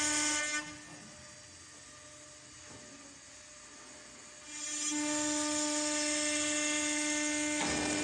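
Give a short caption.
CNC router spindle carving letters into a wooden board: a steady high whine with the hiss of the bit cutting.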